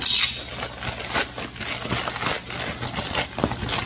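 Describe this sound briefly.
Crinkling and rustling of clothing packaging being handled and opened.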